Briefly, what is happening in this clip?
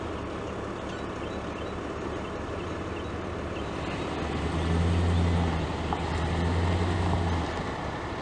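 Chevrolet Silverado 3500's 8.1-litre V8 gas engine running steadily at idle.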